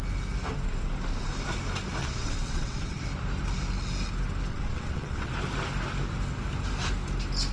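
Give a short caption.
Boat engines running steadily, a low drone, with a few knocks and clicks from gear being handled in the cockpit.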